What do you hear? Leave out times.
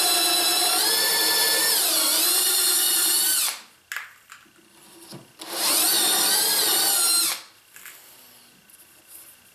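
Bosch cordless drill boring a hinge-pin hole about an inch deep through a guide bushing into a wooden box lid. The motor whines steadily in three runs.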